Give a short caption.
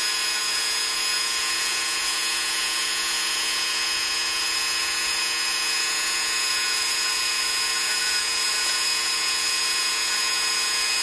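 Dremel rotary tool with a small polishing wheel, running with a steady whine while it polishes varnish friction marks off a chrome-plated steel presser bar.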